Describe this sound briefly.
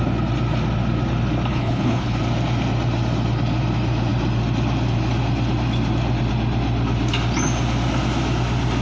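Hitachi hydraulic excavator's diesel engine running steadily as the machine works, with scattered sharp cracks and knocks from its bucket and tracks working through branches and water.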